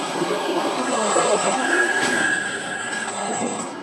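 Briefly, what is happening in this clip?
Car-factory assembly-line machinery running.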